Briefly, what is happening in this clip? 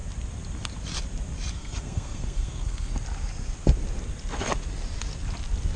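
Wood campfire crackling.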